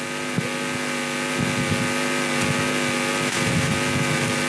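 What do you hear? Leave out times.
Steady electrical mains hum from the microphone and sound system, slowly swelling in level through a pause in the speech, with a few sharp clicks.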